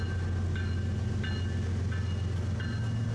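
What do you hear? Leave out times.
Diesel-electric locomotive (GE ES44AC-H) running loud and low as it approaches and passes at close range.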